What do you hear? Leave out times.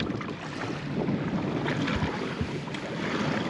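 Wind buffeting the microphone on an open boat, with water slapping against the hull and a few light knocks.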